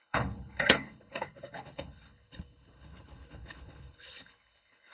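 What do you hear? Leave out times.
Rubbing and scraping as the tractor's air-intake pre-cleaner cap is gripped and twisted on its intake pipe, with a couple of sharp knocks.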